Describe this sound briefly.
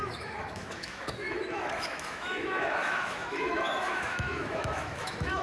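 Basketball dribbled and bouncing on a hardwood gym floor during play, over voices of players and spectators.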